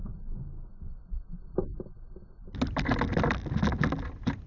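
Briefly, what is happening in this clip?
Sharp clicks, knocks and rattles from a freshly landed bass and fishing tackle being handled on a plastic kayak.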